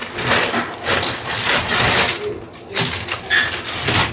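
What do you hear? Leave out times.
Plastic carrier bag and foil-wrapped food packets rustling and crinkling in irregular bursts as the packets are lifted out of the bag and set down on a counter.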